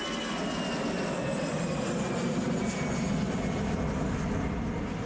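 Citilink Airbus A320's twin jet engines at takeoff power as the airliner climbs away just after liftoff. A loud steady roar carries a high whine that slowly falls in pitch, and it fades out near the end.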